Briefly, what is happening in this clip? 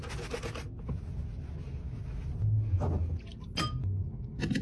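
Stainless steel kitchen sink being cleaned.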